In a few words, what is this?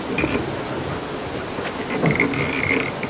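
fly tying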